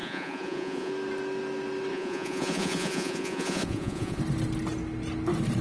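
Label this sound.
sewing machine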